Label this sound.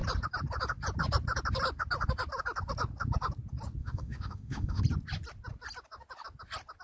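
chukar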